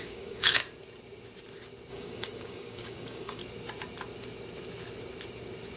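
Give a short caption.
Sharp clicks of a plastic steering-wheel phone-holder clip being handled and adjusted.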